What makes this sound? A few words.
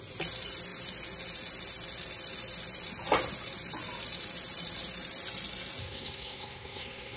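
faucet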